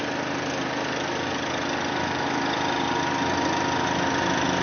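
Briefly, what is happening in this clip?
John Deere D100 riding lawn tractor's engine running steadily as it drives across grass, getting gradually louder as it comes closer.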